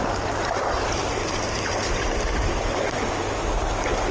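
Steady river and wind noise on the microphone, a low rumble with a few faint scattered ticks.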